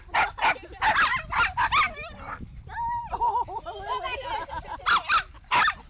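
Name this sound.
dog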